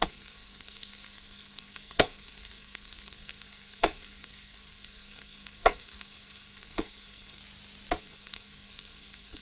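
Axe chopping into a log: six sharp blows, one to two seconds apart, each with a short ring.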